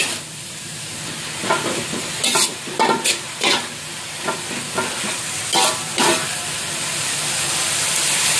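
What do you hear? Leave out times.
Water spinach sizzling in a hot aluminium wok while a metal spatula stirs and scrapes through it, with many sharp clinks of the spatula against the wok.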